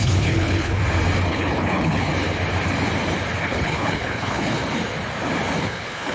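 Metro-North P32AC-DM diesel locomotive and its passenger coaches passing close at speed: a loud, steady rumble and rush of wheels on rail that fades in the last second or so.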